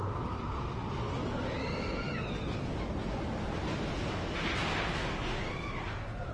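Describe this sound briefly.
Expedition Everest roller coaster train rumbling loudly along its steel track, heard from on board in the dark tunnel.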